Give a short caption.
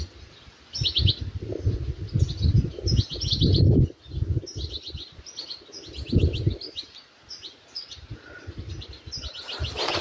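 Small birds chirping in rapid repeated trills over open farmland.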